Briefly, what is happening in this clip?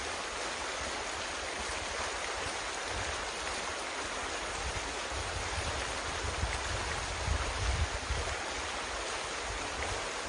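Small mountain creek running, a steady rush of water.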